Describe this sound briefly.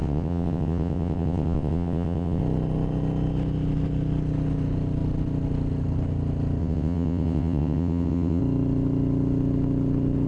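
V-twin cruiser motorcycle engine running steadily under way, heard from the rider's seat.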